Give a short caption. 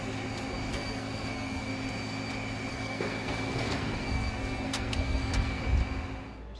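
Parked airliner's turbine running, with a steady high whine over a low hum, and a few sharp clicks.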